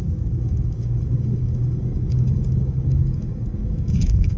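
Car driving, its road and engine rumble heard from inside the cabin, steady and low, with faint light ticks and a short rustle about four seconds in.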